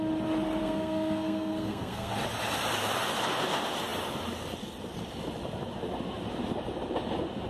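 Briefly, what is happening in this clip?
Running noise of a moving Indian Railways passenger train, heard through an open coach window.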